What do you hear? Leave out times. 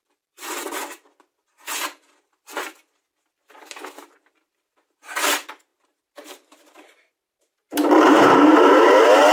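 A few short handling noises.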